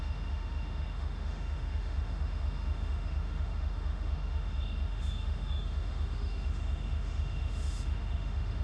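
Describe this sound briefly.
Norfolk Southern diesel-electric locomotive's engine running at low throttle, a steady low rumble with a fine pulsing beat.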